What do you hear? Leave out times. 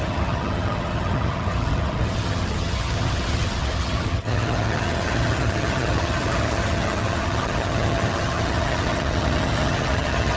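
Longtail boat's engine running steadily under way, a low drone with water and wind rushing past.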